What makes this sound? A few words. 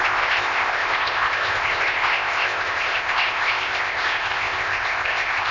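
applause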